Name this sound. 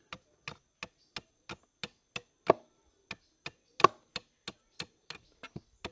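machete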